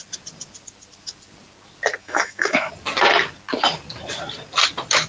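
Hand-twisted salt and pepper mill grinding over the pot: faint quick clicks at first, then louder crunchy grinding strokes from about two seconds in, falling into a regular ticking rhythm near the end.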